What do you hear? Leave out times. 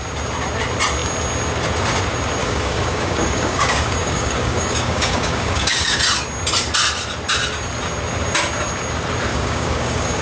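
Steady rushing noise of gas burners under earthenware pots of samgyetang at a full boil, with a low rumble underneath.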